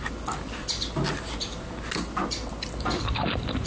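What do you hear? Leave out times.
Close-up eating sounds: chewing with scattered clicks of a metal spoon and fork against a kraft paper takeaway box.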